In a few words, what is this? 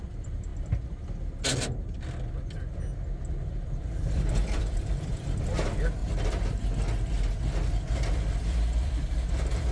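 truck engine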